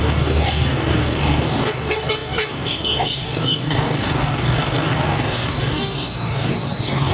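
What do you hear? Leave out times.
Motor vehicle engine running steadily while driving.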